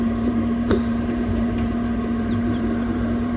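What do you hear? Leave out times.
Egg incubator running with a steady low hum and a few fainter higher whining tones.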